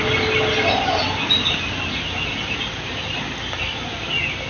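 Panatone CRT TV switching on: a click shortly after the start, then a thin, steady high-pitched whistle from the set begins a little under two seconds in and holds. This is the whistling the owner complains of. Faint bird chirps sound in the background.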